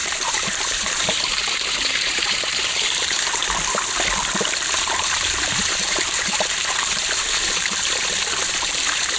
a small lake up the mountain, a natural water source sprinkling out of a stone
soundmap international: social ambiences/ listen to the people in & outdoor topographic field recordings